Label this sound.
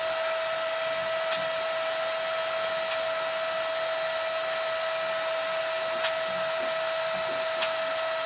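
electric vehicle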